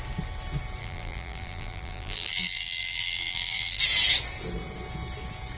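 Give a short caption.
Handheld pet nail grinder running with a faint steady whine.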